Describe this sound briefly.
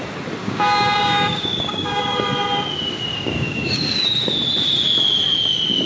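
Fireworks going off across a city: a continuous crackle of distant firecrackers with scattered bangs.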